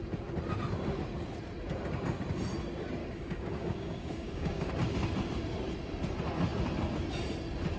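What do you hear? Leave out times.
Empty tank cars of a freight train rolling past at close range: a steady rumble of steel wheels with repeated clicks over the rail joints and a faint, steady wheel squeal.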